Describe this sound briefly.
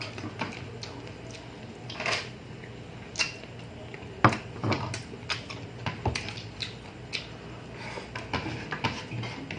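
Close-up eating sounds from chicken feet adobo eaten by hand: irregular wet mouth smacks and clicks from chewing and sucking the feet.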